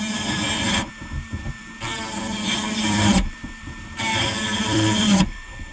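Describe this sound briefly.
Handheld rotary tool with a small abrasive bit grinding at the metal axle end of a toy truck wheel.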